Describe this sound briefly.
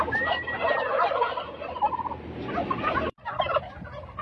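A flock of domestic white turkeys gobbling in repeated loud bursts.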